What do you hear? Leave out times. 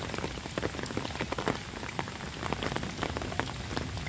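Steady heavy rain falling on wet pavement, an even hiss full of small drop splashes.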